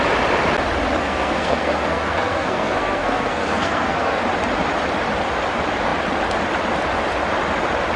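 Shallow river rushing steadily over rocks, with a few faint ticks.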